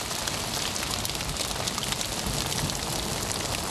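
Heavy rain falling steadily: an even hiss peppered with many small drop ticks.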